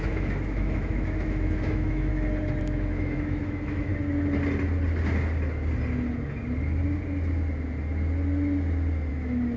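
Single-deck bus engine pulling hard at full throttle, heard from inside the passenger saloon under a low drone. A whine rises sharply at the start, holds, then dips and climbs again twice. Near the end it falls away and the sound gets quieter as the bus eases off.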